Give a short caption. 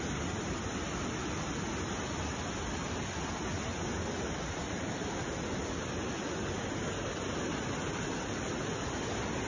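Whitewater of a mountain stream rushing over rocks and boulders in a steady, unbroken roar.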